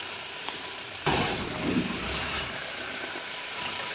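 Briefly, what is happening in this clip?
Mahindra Bolero pickup's diesel engine working in surges as it crawls through deep mud ruts, with tyre and mud noise.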